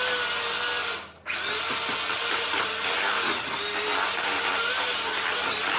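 Electric hand mixer running, its beaters mixing flour into cookie dough. The motor's hum wavers a little in pitch, cuts out briefly about a second in, then starts again and runs on.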